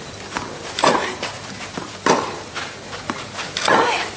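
Tennis rally: three sharp racket strikes on the ball about one and a half seconds apart, each with a short echo, and fainter ticks of bounces and footsteps between them.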